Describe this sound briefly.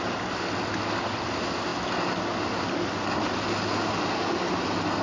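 Boat engines running as powerboats pass through choppy water, under the wash of waves and wind buffeting the microphone.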